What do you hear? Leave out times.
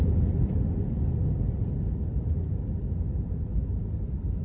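Steady low rumble of a moving vehicle.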